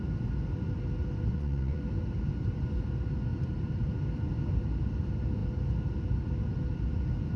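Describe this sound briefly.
Cabin noise of a Boeing 737-800 in flight, heard from a window seat beside its CFM56 jet engine: a steady low rumble with a constant hum running through it.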